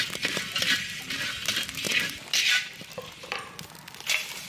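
Metal spatula scraping and stirring whole spices in a dry metal karahi, the seeds rasping against the pan in uneven strokes as they are dry-roasted without oil.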